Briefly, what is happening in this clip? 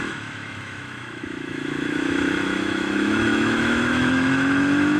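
Dirt bike engine running as it is ridden, heard from on board. Its pitch climbs and drops again and again as the throttle is opened and closed along the track.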